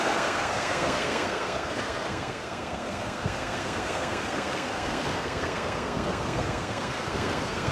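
Small sea waves washing steadily onto the beach, mixed with wind buffeting the microphone.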